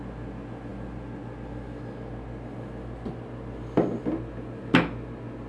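Light handling knocks from computer parts being moved, a soft one about three and a half seconds in and a sharper knock about four and a half seconds in, over a low steady hum.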